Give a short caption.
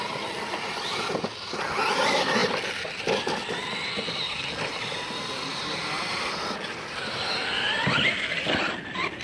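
Brushless electric motors and drivetrains of Losi LMT radio-controlled monster trucks whining as they race, the pitch climbing and dropping with the throttle.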